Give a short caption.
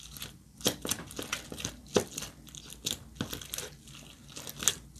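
Glossy slime being kneaded, squished and pressed by hand in a plastic tub.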